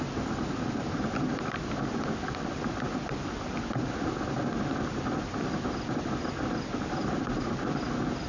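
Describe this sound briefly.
Raindrops striking the plastic waterproof housing of an action camera: irregular sharp ticks over a steady low rush.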